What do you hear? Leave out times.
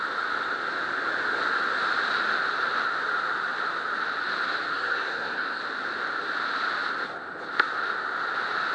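Airflow rushing over a helmet-mounted camera during a fast speedflying descent.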